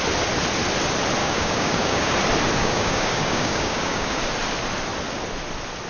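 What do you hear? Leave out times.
Ocean surf breaking and washing over a rocky shore, swelling and easing in waves.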